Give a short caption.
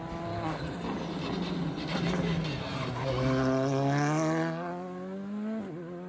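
Rally car engine revving hard as the car approaches at speed, its note climbing and breaking at the gear changes.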